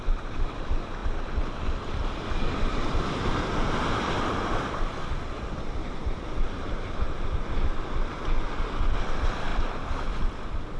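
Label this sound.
surf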